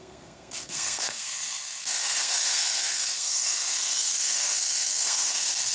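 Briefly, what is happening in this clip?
Plasma cutter cutting a steel plate.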